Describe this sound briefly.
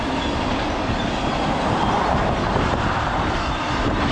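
Double-stack container freight cars rolling steadily past, their steel wheels running on the rails in a continuous, even rumble.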